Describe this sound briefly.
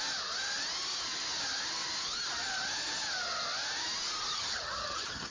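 Small FPV quadcopter's brushless motors and propellers whining, the pitch rising and falling as the throttle changes.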